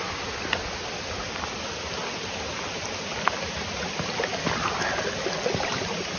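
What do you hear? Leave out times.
Steady rushing of water from a small stream waterfall.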